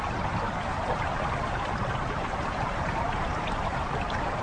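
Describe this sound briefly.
Calm lapping water, an even, unbroken wash of sound that holds steady throughout.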